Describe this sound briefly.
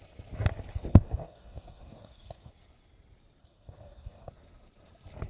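Muffled water movement recorded underwater as a snorkeler swims.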